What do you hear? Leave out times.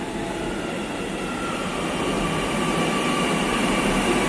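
Kochi Metro train pulling in to the platform.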